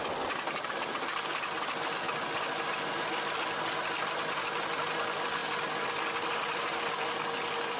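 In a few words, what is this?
tractor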